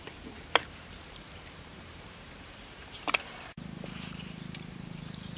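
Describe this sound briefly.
Occasional sharp clicks of snail shells knocking together as they are picked by hand from wet mud.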